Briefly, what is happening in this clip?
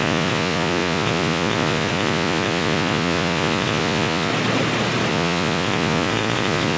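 Steady, even rush of heavy rain and floodwater flowing across a road.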